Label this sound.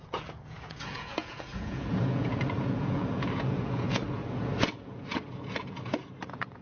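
engine piston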